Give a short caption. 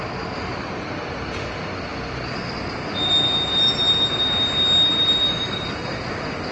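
Low-floor city bus pulling slowly away.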